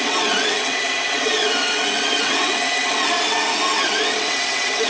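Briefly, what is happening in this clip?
Ender 3 3D printer running a print: its stepper motors whine in shifting pitches as the print head moves, over the steady hiss of its cooling fans.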